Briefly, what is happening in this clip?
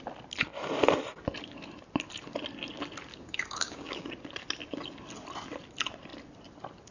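Mukbang eating sounds: slurping and chewing noodles from a spicy Korean stew.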